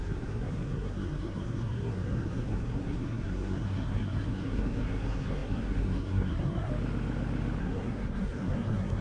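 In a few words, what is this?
boat engine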